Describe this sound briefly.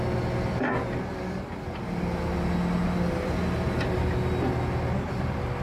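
JCB Hydradig wheeled excavator's diesel engine running under hydraulic load.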